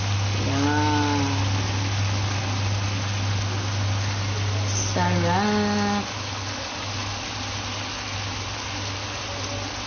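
Sauce simmering in a pan around a whole sea bream: a steady hiss of bubbling over a low hum. Two short voice-like sounds come through, about half a second in and again about five and a half seconds in.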